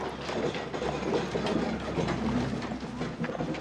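Horse-drawn wooden cart rolling along a paved street, with a steady clatter of hooves and wheels made up of many small knocks.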